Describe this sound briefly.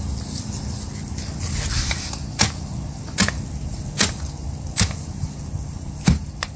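A knife chopping cassava roots into chunks: about seven sharp chops.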